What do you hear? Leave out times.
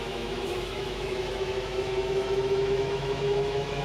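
Métro train running, its traction motors giving a steady whine with overtones that rises slowly in pitch as the train gathers speed, over a low rumble, with passengers talking.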